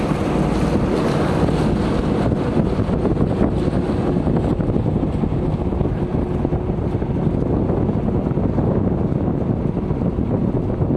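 Wind noise on the microphone over the steady drone of a motor cruiser's engine and the rush of water past the hull, with the boat under way at sea.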